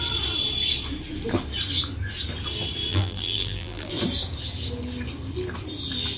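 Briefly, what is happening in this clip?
Fingers mixing soft, starchy rice on a metal plate: wet squishing with scattered light clicks.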